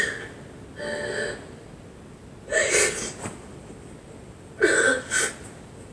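A woman sobbing, with short gasping breaths coming in four brief bursts, heard faintly through a television's speaker.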